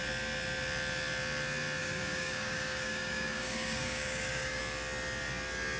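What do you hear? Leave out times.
Corded electric dog-grooming clippers running steadily, a constant buzz with an even hum, as they are passed over a small dog's face and head to trim the hair.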